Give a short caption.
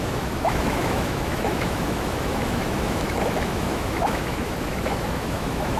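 Water lapping against a small rowing boat's hull as it moves slowly across a lake, over a steady low hiss, with a few faint short drips.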